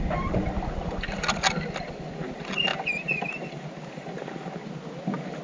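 Paddle strokes on a solo canoe, with water swishing and dripping, two or three sharp knocks about one and a half seconds in, and a short high warbling note around three seconds in.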